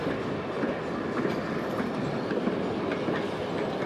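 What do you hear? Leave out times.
A string of steel passenger coaches rolling steadily past at low speed: a continuous rumble of wheels on rail with scattered light clicks.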